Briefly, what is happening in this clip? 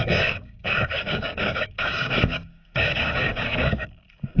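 Underwater diver's breathing through a regulator.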